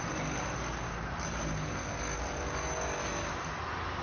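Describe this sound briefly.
Car engine running and tyre noise as a small sedan moves slowly past close by, over a steady low traffic rumble.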